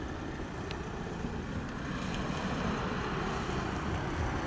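Distant Airbus A380's Engine Alliance GP7200 turbofan engines running at taxi power: a steady low rumble with a hiss, growing a little louder about two seconds in.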